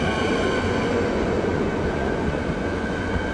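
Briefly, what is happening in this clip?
Siemens Nexas electric suburban train pulling in and slowing along the platform.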